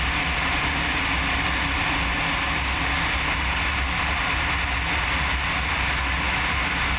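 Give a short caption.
Kawasaki KLR 650 dual-sport motorcycle running at a steady cruising speed, its single-cylinder engine under steady throttle, with wind and road noise rushing over the microphone.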